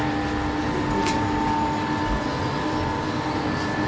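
Steady hum and whine of a workshop machine's motor running continuously, with a faint click about a second in.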